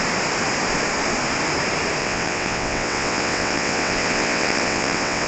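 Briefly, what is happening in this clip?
Creek water rushing down a rocky cascade and small falls: a steady, unbroken rush.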